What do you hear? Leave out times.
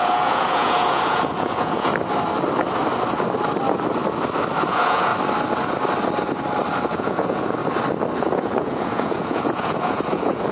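Fendt 826 Vario tractor's diesel engine running steadily under load while pulling a tillage implement through the soil.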